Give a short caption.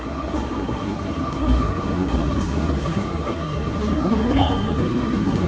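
Tram interior.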